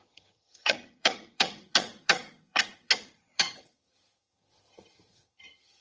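Eight hammer blows, about three a second, on the rear brake caliper and bracket assembly, each with a short metallic ring, knocking it loose from the hub. Some faint scraping and handling follows.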